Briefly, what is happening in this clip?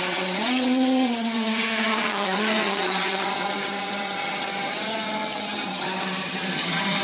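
DJI F550 hexacopter's six brushless motors and propellers buzzing steadily as it hovers and manoeuvres. The pitch dips and rises several times as the motors change speed to correct and move the craft.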